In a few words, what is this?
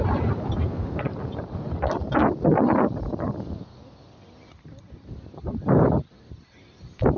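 wind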